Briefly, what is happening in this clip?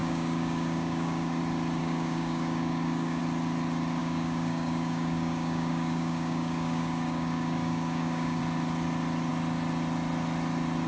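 1974 Grove TMS300 truck crane's engine running at a steady, even speed with no revving while the operator works the crane.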